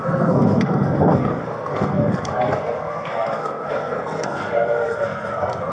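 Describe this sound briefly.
Siren wailing.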